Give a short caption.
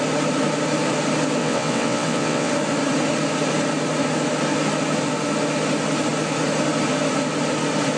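Single-engine propeller aircraft's engine and propeller running steadily in flight, heard from inside the cockpit: a continuous, unchanging loud drone.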